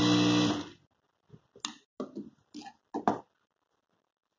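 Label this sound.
sewing machine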